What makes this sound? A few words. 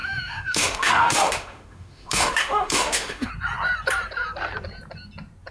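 paintball gun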